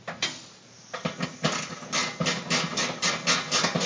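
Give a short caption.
Gloved hands working inside an empty upright freezer cabinet: scattered knocks, scrapes and rattles of its shelves and liner.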